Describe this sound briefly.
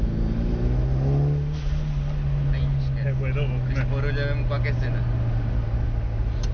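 Mitsubishi Lancer Evolution VIII's turbocharged 2.0-litre four-cylinder engine, heard from inside the cabin.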